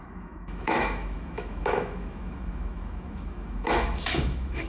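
Wooden whack-a-mole cat toy box knocking as its pegs are pushed and the pop-up mouse and the cat's paw strike the box: three sharp, hollow knocks about a second in, two seconds in and four seconds in, with lighter clicks between.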